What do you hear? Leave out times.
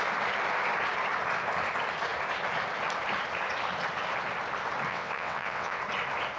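Audience applauding.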